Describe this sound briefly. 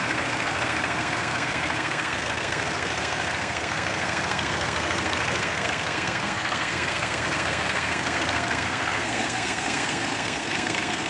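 Small diesel engine driving a paddy thresher, running steadily while rice stalks are fed into the threshing drum.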